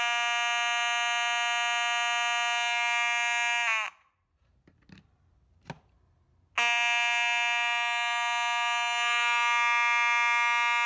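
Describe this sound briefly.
Fire alarm horn sounding a steady, loud, buzzing tone.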